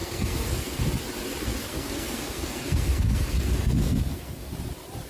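Wind buffeting the microphone in uneven low gusts over a faint steady hiss, strongest a little past the middle.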